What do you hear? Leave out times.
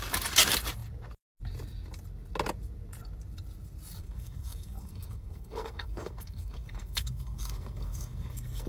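Close-up eating sounds: chewing of a burger and fries with small wet mouth clicks.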